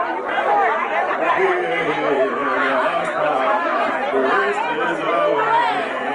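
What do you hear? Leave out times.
Several people talking at once, a jumble of overlapping voices with no single speaker standing out.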